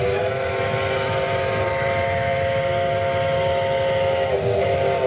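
Several locomotive horns and whistles sounding together in one long held chord. Some of the pitches shift about half a second in and again near the end.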